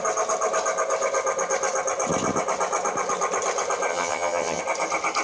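Toy train running on a circular track, its small electric motor and wheels making a rapid, even clatter.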